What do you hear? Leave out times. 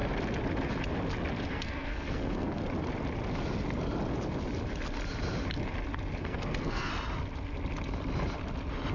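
Wind rushing over an action camera's microphone together with knobby mountain-bike tyres rolling over a dirt singletrack, a steady rough noise as the e-bike runs along the trail.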